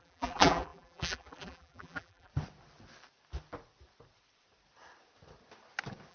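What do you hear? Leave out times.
Irregular knocks, bumps and rustles of a handheld camera being carried.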